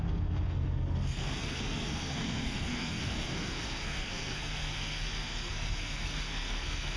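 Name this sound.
car wash spray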